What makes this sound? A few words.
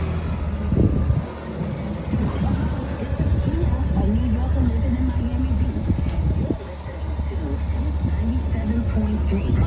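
motorcycle engine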